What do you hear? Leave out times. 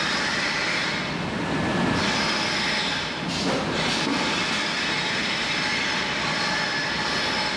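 Shrink-wrap packaging machines (an L-type corner film sealer with its shrink tunnel) running with a steady mechanical whir.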